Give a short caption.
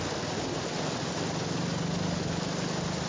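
Churning, foaming river water rushing, a steady even hiss.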